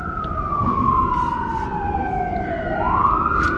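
Emergency vehicle siren wailing, its pitch sliding slowly up and down, with two wails overlapping and one climbing again about two and a half seconds in.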